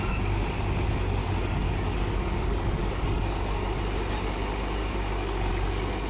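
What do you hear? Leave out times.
Sonalika 750 DI tractor's diesel engine running steadily under load while pulling a fully loaded soil trolley through loose sand.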